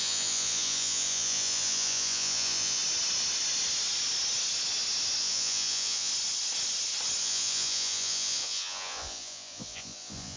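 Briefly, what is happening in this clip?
Plasma cutter cutting sheet steel: a loud, steady hiss of arc and air.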